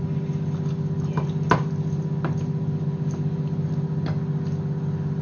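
Hands rubbing crushed ginger into the skin of a raw whole chicken: faint wet squishes and a few soft clicks, one sharper click a little under two seconds in, over a steady low hum.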